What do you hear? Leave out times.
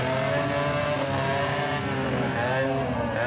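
Several small motorcycle engines idling and being revved, their pitch rising and falling again and again.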